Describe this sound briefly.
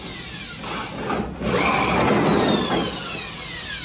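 Corded electric cutoff tool running in three bursts, its pitch falling each time it lets off, as it cuts through the overlapped sheet steel of a replacement quarter panel and the original panel beneath.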